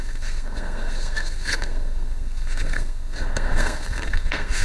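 Cardstock rustling and sliding under the hands as a folded box card is closed and pressed flat, with scattered soft clicks of the paper, growing busier near the end.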